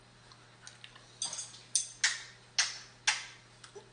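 A person chewing a mouthful of roast lamb, heard as a run of about six short mouth-smacking clicks over the second half, roughly two a second.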